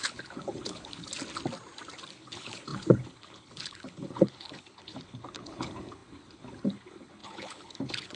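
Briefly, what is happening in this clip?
Small waves lapping and slapping against the hull and bamboo outrigger of a small boat, in irregular splashes and knocks.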